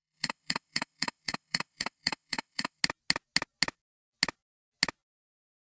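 Computer mouse button clicking: a quick even run of about fourteen sharp clicks, roughly four a second, then two more clicks spaced further apart.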